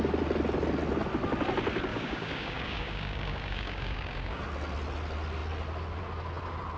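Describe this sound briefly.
Aircraft engines droning steadily.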